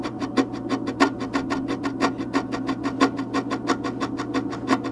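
Edited soundtrack: a heavy bass cuts out just after the start, leaving a fast, even ticking of about seven clicks a second over a faint steady low tone.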